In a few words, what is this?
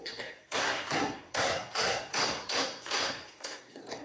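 hammer and chisel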